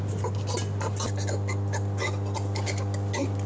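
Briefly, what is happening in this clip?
A steady low hum under scattered small clicks and clinks.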